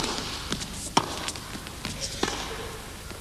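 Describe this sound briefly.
Tennis baseline rally.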